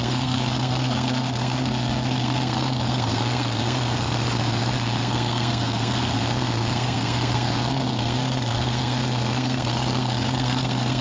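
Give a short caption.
Nitro V8 dragster engine with open zoomie headers running steadily at low revs.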